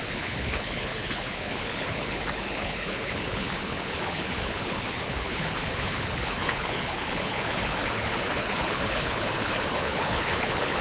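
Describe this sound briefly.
Rushing water of a stream flowing over rock, a steady even rush.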